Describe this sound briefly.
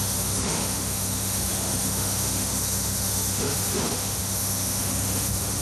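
Compressed-air spray gun hissing steadily as it sprays black paint onto an alloy wheel rim, with a steady low hum underneath.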